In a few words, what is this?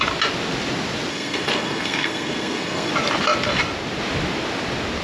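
tongs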